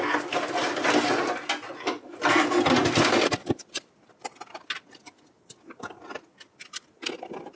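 Sheet-metal housing of a PC power supply scraping and rattling against the steel case as it is pushed into its bay, ending in a sharp click about three and a half seconds in. Scattered light clicks and knocks of cables and handling follow.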